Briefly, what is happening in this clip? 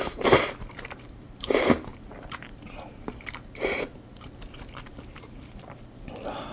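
Close-miked eating of curry instant noodles.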